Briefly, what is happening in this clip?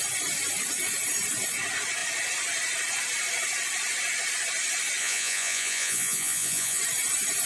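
Large vertical bandsaw headrig running and sawing bengkirai hardwood timber on the log carriage.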